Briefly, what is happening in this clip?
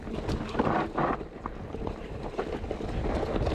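Enduro mountain bike riding down a rough trail: wind buffeting the action camera's microphone, tyres on dirt and stones, and the bike clattering with many sharp knocks over bumps.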